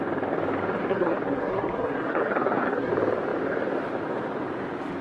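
Helibras AS350 B2 Esquilo helicopter in flight: the rapid beat of its three-blade main rotor over the noise of its turboshaft engine. The sound swells a little about two and a half seconds in, then eases off.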